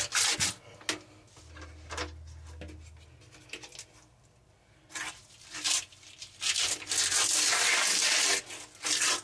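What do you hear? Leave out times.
A wide brush scrubbing wall putty (massa corrida) onto a wall, in quick, scratchy back-and-forth strokes.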